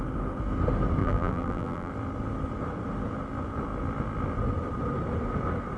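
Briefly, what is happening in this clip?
Yamaha M-Slaz motorcycle's single-cylinder engine running under way.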